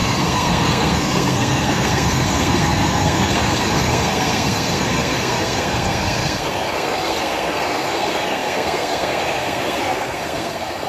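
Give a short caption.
Freight train tank cars rolling past, a steady loud rumble and clatter of steel wheels on the rails.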